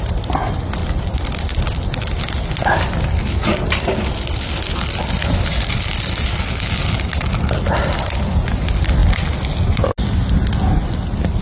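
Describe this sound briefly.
Wood fire of dry twigs and branches burning in a metal drum, crackling with many sharp irregular pops.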